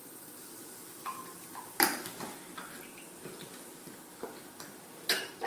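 A few sharp clicks and knocks, the loudest about one and a half seconds in and three close together near the end: a plastic dropper tapping against a small glass bottle of red colouring as it is dipped and refilled, over faint room hiss.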